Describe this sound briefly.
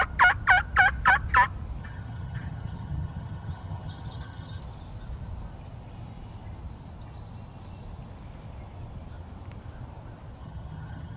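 Wild turkey calls in loud runs of quick, evenly spaced notes.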